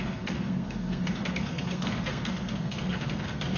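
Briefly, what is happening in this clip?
Typing on a computer keyboard: a continuous, uneven run of key clicks as a paragraph of text is entered, over a steady low hum.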